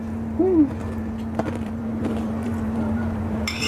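Eating sounds close to a clip-on microphone: chewing, with a spoon scraping and clinking in a porcelain rice bowl near the end and a short hummed 'mm' from the eater about half a second in. A steady low hum runs underneath.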